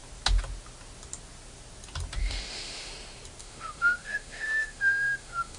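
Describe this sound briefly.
A man whistling a short tune: a few stepping notes that fall to one long, slightly wavering held note. Before it come a few computer mouse clicks and soft desk thumps.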